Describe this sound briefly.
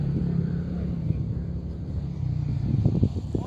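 Side-by-side UTV engine running hard and steady as the machine sits bogged down in about a metre of deep snow, unable to climb out.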